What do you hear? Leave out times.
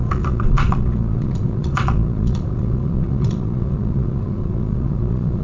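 Computer keyboard keys typed in short, irregular bursts as numbers are entered, over a steady low hum.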